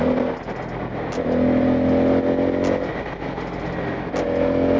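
Bajaj Pulsar N250 single-cylinder motorcycle engine running while riding, its steady pitched note coming in for stretches of a second or so and easing off again between them, over a low road rumble.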